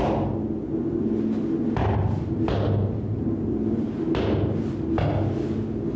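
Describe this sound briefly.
Lift car in motion.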